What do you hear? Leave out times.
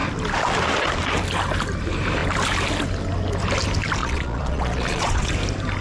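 Fishing net being hauled hand over hand out of the water into a boat, water splashing and dripping off the mesh.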